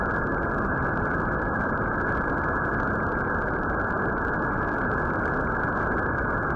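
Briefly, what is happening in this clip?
Klima C6-3 black-powder model rocket motor firing on a static test stand, its exhaust roar played back at one-tenth speed, so it comes out as a steady, deep rushing rumble with no high end.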